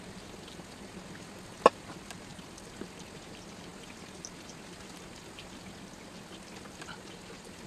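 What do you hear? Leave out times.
Light rain falling: a steady faint hiss with scattered drops tapping on surfaces.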